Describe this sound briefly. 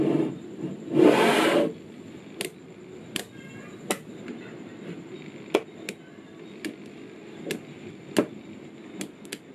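Small neodymium magnetic balls clicking and snapping together as they are handled and pressed into blocks, with sharp clicks at irregular intervals and a few longer runs of clatter.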